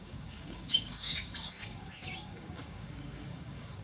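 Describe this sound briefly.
Young macaque screaming.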